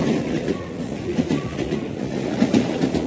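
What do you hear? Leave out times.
Train of Ekonomi New Generation passenger coaches (the Majapahit trainset) passing close at speed, wheels clattering over rail joints in a steady rush.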